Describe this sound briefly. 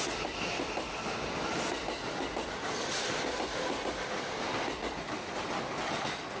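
JR West 323 series electric train pulling away from the platform and accelerating past: a motor whine rises steadily in pitch as it gathers speed, over wheels clicking on the rail joints more and more often.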